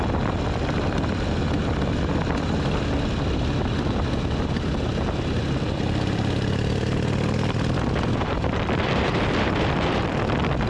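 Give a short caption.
Harley-Davidson V-twin motorcycle engine running at road speed, with wind buffeting the microphone.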